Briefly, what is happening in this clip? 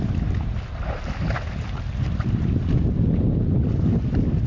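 Wind buffeting the microphone in gusts, with the splashing of horses wading through shallow lake water.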